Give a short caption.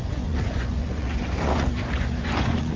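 Soapy water sloshing and splashing in a plastic pool, with irregular knocks and splashes.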